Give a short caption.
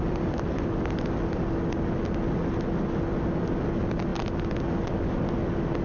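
Sport motorcycles running flat out at about 165–175 km/h, engine held at high revs in top gear under heavy wind rush. The Yamaha R3's 321cc parallel-twin comes first.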